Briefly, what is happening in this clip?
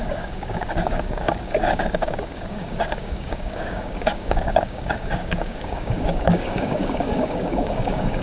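Muffled underwater sound picked up by a camera held underwater: a steady, murky water wash, broken by a few sharp knocks and clicks.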